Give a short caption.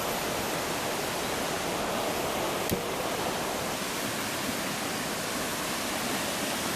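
Steady rushing of a river running past the campsite.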